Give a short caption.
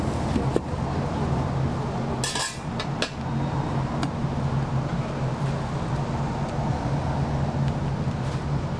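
Steady low hum of a food stall's background, with a few clicks and clatters of metal tongs and containers.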